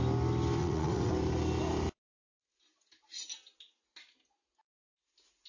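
An engine running steadily cuts off abruptly about one and a half seconds in. After that a metal spatula clinks against a wok on a gas stove in a few short, scattered taps.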